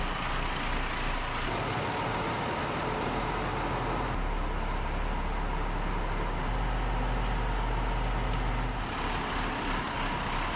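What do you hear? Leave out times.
Ford TW-20 tractor's six-cylinder turbo diesel engine running steadily.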